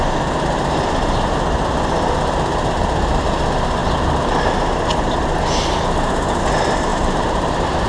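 Steady low rumble of street traffic from a queue of cars, picked up by a helmet-mounted camera. A few short, faint high sounds come about halfway through.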